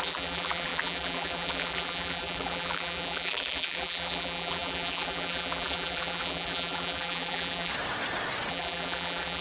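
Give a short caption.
A raccoon crunching crackers: scattered crisp cracks.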